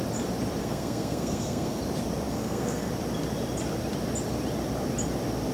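Outdoor ambience: small birds giving short high chirps about once a second over a steady low rumble, with a faint steady high-pitched whine.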